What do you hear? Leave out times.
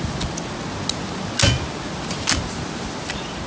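Sharp, irregular plastic clicks and snaps as a new wiper blade's connector is worked onto a car's wiper arm and clipped into place.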